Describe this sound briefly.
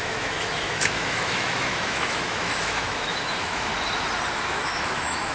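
Steady outdoor background noise: a low rumble of wind and distant traffic, with faint short high bird chirps and a couple of light clicks.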